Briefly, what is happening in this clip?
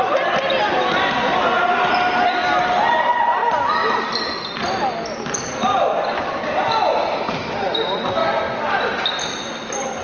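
Basketball play on a hardwood gym floor: the ball dribbling, short high sneaker squeaks, and players and spectators calling out and talking throughout, echoing in a large gym.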